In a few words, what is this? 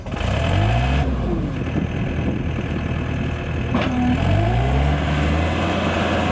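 skid steer loader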